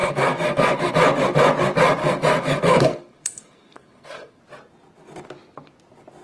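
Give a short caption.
Hand rasp shaping a wooden furniture foot.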